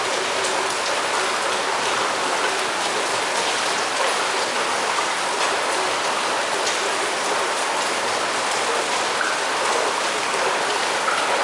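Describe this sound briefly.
Steady rain from a summer thunderstorm, falling and splashing on hard surfaces, with frequent small sharp drop impacts.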